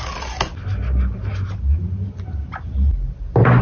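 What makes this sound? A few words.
paper seal strip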